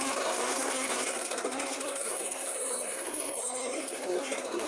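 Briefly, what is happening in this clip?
Garbage truck running at close range with a steady rattling mechanical noise.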